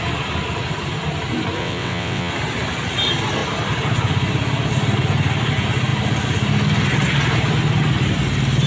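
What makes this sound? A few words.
vehicle engine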